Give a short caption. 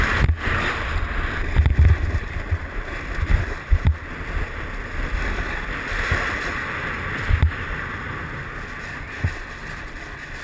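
Snowboard sliding and carving over crusty snow: a rushing hiss that swells and fades with each turn, with irregular low thumps and a few sharp knocks as the board hits bumps and jolts the camera.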